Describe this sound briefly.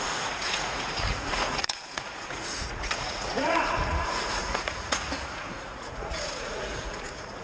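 Ice skates scraping and carving on the ice.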